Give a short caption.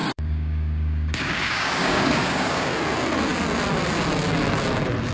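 Ballistic missile launch.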